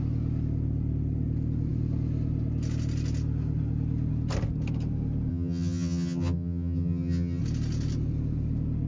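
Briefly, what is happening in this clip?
Nissan 240SX's CA18DET turbocharged four-cylinder engine running up close at a fairly steady speed.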